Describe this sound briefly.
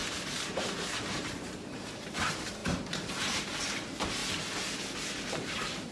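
A soapy sponge scrubbing the plastic inner liner of a fridge door: a faint, continuous rubbing broken by a few sharper strokes.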